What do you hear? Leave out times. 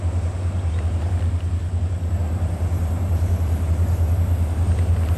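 WDP-4D diesel-electric locomotive (EMD two-stroke diesel) approaching with its horn sounding four blasts over the low drone of its engine.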